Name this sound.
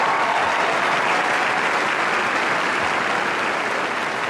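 audience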